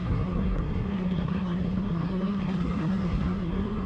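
A vehicle engine running at a steady speed while on the move, a constant hum under dense rumbling wind and road noise on the microphone.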